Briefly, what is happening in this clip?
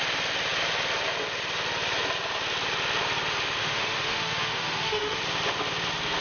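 Mangosteen-peel crushing machine running steadily on its 8 HP diesel engine and V-belt drive while it chops dried mangosteen peel into coarse granules. The sound is a loud, even mix of engine and grinding noise with a faint steady whine.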